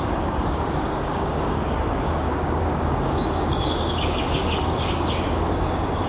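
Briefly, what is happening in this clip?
Outdoor ambience.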